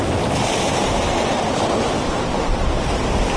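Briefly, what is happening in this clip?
Wind-driven storm waves on the Chesapeake Bay surging and breaking against boulders at the foot of a cliff.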